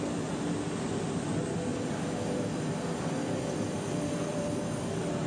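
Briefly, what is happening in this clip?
Steady din of a busy hall: many overlapping distant voices over continuous machine noise, with no single sound standing out.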